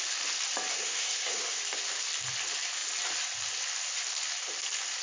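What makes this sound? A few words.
frying food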